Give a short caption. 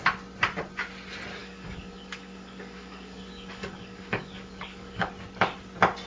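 A knife cutting a set block of homemade suet (fat mixed with scratch grains) in a metal cake pan.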